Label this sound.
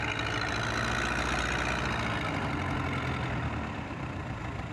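boat engine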